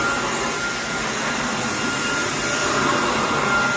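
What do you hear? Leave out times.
Halostar cordless stick vacuum's motor spinning up with a rising whine and running steadily on its highest setting.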